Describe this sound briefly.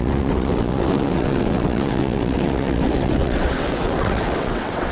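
Ocean surf breaking and washing up the sand right around the microphone, a loud steady rush, with wind buffeting the microphone.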